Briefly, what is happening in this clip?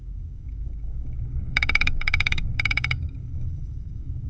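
Low rumble of wind and road noise from travel along a paved lane.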